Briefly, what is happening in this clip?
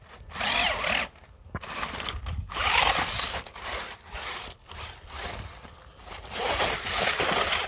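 A WLtoys 12427/12428 RC buggy's electric motor and gears whining in uneven bursts of throttle, stopping and starting with short gaps, as it climbs over rock slabs, dirt and gravel.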